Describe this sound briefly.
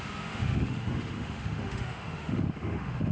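Diesel engines of heavy earthmoving and road-building machinery running, the sound changing abruptly several times.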